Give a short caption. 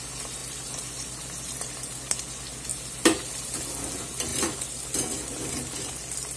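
Battered onion rings frying in hot oil in a deep fryer: a steady sizzle with scattered sharp clicks and pops.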